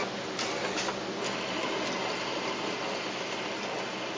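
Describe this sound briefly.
Electric cigarette-filling machine running through repeated fill cycles.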